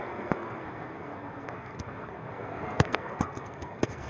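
Calm shallow sea water lapping, with a steady hiss of wind and surf, broken by several sharp clicks; the loudest comes about three seconds in.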